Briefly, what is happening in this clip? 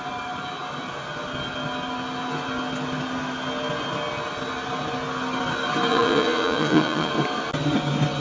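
Electric stirrer motor running steadily with a whine, its shaft mixing PVC powder in a plastic bucket.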